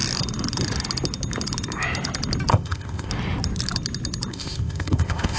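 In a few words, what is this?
fishing reel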